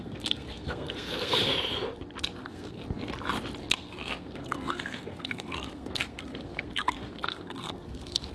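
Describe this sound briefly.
Close-miked eating of breaded, sauce-coated fried chicken drumsticks: crunchy bites and wet chewing, with many small clicks and smacks.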